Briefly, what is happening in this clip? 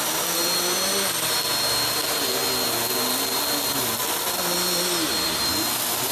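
Upright vacuum cleaner running over carpet, sucking up shredded tissue paper. The motor's pitch wavers up and down as the paper is drawn in, with a few sharp clicks from debris going up the machine.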